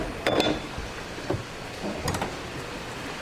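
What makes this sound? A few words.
chopping block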